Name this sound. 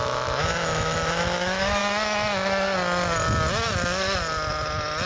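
RC car engine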